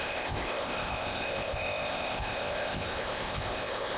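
Tractor's diesel engine running flat out under full load in a tug-of-war pull, its rear tyres spinning and smoking on concrete, in one loud, steady noise.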